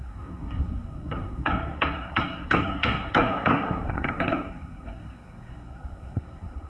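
A hammer striking about ten quick blows, roughly three a second, driving a nail into the corner of an old wooden window frame; each blow is a sharp knock with a short ring. The blows start about a second in and stop about four seconds in.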